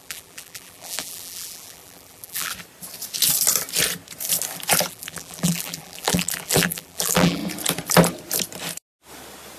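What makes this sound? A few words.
slime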